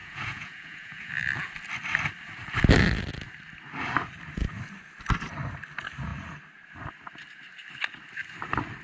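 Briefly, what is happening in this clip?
Steady rush of a river current running over a riffle, with irregular knocks and rubbing from handling close to the camera.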